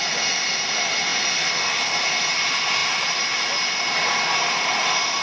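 CF-18 Hornet fighter jet's twin engines idling, a steady jet whine with several high whistling tones held level.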